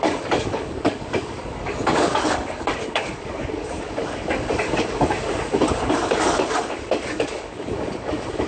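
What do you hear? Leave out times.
Passenger train running at speed, heard from on board: a steady rumble and rattle of the carriage with irregular clacks of the wheels over the rail joints.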